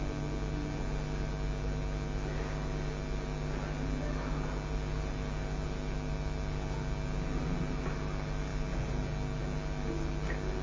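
Steady electrical mains hum, with faint scattered noises over it.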